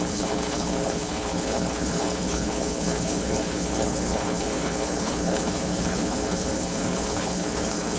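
Steady electrical hum with several even overtones and a faint high whine, unchanging throughout; no other sound stands out.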